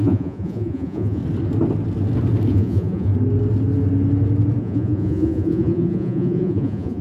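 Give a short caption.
City bus engine running, heard from inside the bus.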